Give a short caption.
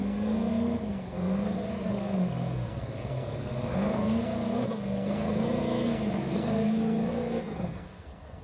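Turbo diesel pickup truck engine at full throttle pulling a weight-transfer sled.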